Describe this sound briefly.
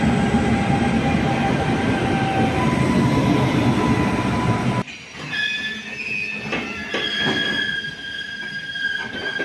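WAG-9HC electric locomotive hauling a loaded goods train past.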